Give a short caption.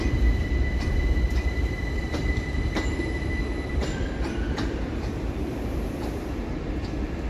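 Gatwick Express Class 387 electric multiple unit running past over pointwork.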